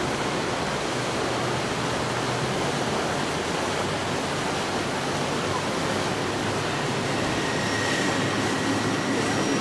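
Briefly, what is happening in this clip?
Rushing water from a motor yacht's wake and hull spray, with the low steady drone of its engines underneath.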